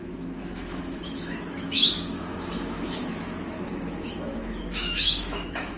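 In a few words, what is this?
goldfinch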